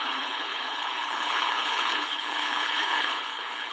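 Shortwave static and hiss from a Tecsun DR-920C portable radio's speaker as it is tuned down from about 5.155 to 5.14 MHz, with no clear station coming through. The hiss swells a little in the middle.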